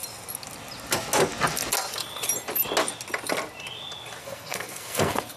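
Car trunk being unlocked and lifted open, with keys jangling and the latch and lid clicking and knocking; a heavier thump about five seconds in.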